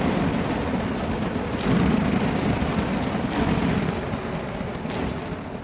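Burning fire poi whirling close by: a loud, rumbling whoosh of flame through the air that swells about one and a half seconds in and eases toward the end. A few sharp faint clicks come about every two seconds.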